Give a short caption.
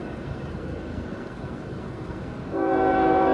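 Norfolk Southern diesel locomotive approaching with a low steady rumble.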